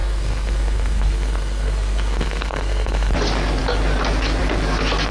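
Old film soundtrack hiss over a steady low hum, with scattered faint clicks and crackle that become busier about halfway through.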